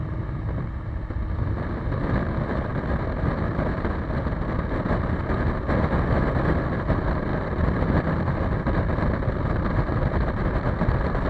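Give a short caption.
Motorcycle riding at highway speed: the engine runs under a constant rush of wind and road noise.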